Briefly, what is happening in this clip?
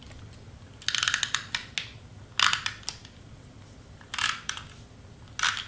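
Double-sided tape runner drawn across cardstock in about five short, scratchy strokes.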